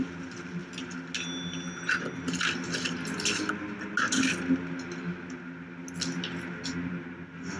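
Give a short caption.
A low steady hum in a small room, with scattered light clicks and taps of small objects being handled.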